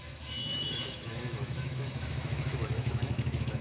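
A motor vehicle's engine running with a low, rapidly pulsing rumble that grows louder over the first couple of seconds.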